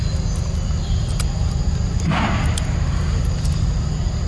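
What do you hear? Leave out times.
Steady insect drone over a low rumble.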